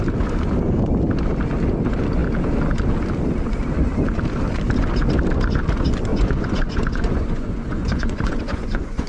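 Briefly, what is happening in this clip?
Wind buffeting the microphone of a camera on a mountain bike riding fast down a dirt trail, over the rumble of knobby tyres on dirt and the rattle and knocks of the bike over rough ground.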